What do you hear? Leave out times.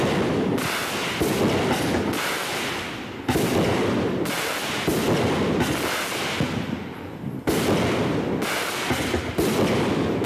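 Black Cat Pro 200, a 16-shot consumer fireworks cake, firing shot after shot.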